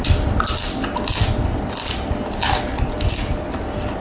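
Close-up crunching of a crisp kerupuk cracker being bitten and chewed, a sharp crunch about every half second or so.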